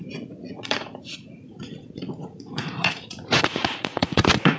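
Hands working the latch and lid of a hard gun case: a few light clicks, then a quick run of sharp clicks and knocks about three and a half seconds in as the lid is opened.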